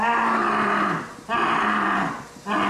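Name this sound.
monster roar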